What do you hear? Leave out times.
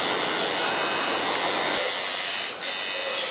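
Steady outdoor background hiss.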